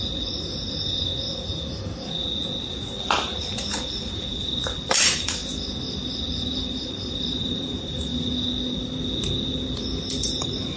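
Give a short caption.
Crickets chirping steadily in the background. Three sharp clicks come from handling and cutting the motorcycle stator's copper winding wire.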